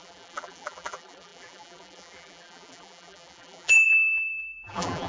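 A single bright bell-like ding about three and a half seconds in, which rings and fades for about a second before cutting off sharply. Before it there is near quiet with a few faint ticks. Near the end a steady outdoor background starts.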